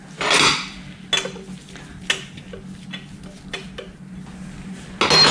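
A few light clicks and taps, roughly a second apart, from gloved hands handling the top of a Ducati 1198 engine's timing-belt and cam-pulley area. There is a short rustle about half a second in, and a steady low hum lies behind.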